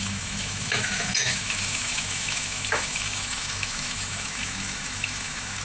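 Onions, cashews, dal and curry leaves frying in oil in a nonstick kadai: a steady sizzle while a silicone spatula stirs, with a few sharp clicks, the loudest about a second in.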